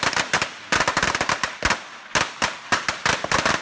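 A string of firecrackers going off in rapid, irregular bangs, many per second, with short lulls about one and two seconds in.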